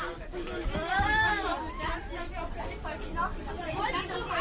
cologne, strassenbahnfahrt, nächster halt merheim
soundmap: köln/ nrw
strassenbahnfahrt morgens mit der linie 1 - flehbachstr richtung merheim, in der bahn schulkinder auf ausflug
project: social ambiences/ listen to the people - in & outdoor nearfield recordings
2 June 2008, 18:39